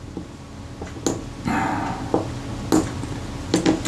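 A few faint, sharp clicks from the Retina IIa camera's small metal focus-mount parts as they are handled by hand, with a soft rub between them. The mount is being worked to free it, but it is still held by one screw and gummy old grease.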